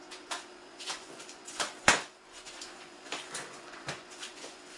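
Cardboard box being handled and its top flap pulled open by hand: a run of short scrapes and rustles, with one sharp knock about two seconds in.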